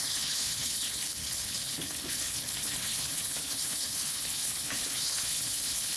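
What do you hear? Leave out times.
Cooked rice frying in a hot pan of beef and sauce.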